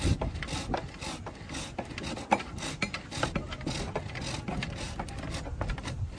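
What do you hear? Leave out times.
Hammer blows on wood.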